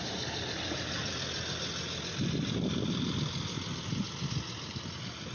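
City bus driving past with its engine running, loudest about two and a half seconds in and fading after.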